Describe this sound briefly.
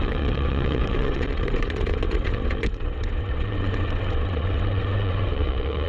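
Honda TRX450 ATV's single-cylinder four-stroke engine running under way, its pitch rising and falling with the throttle, with frequent clicks and knocks.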